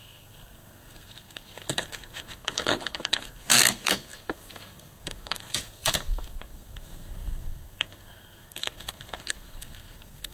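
Vinyl wrap film and its paper backing being handled as the backing is peeled off and the film pressed on by hand: scattered crinkles, crackles and sharp clicks, with the loudest rustle about three seconds in and two sharp clicks a couple of seconds later.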